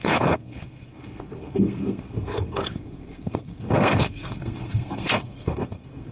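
Handling noise from a hand-held 3D model of a spine: several short rubbing and scraping sounds as it is picked up and turned over.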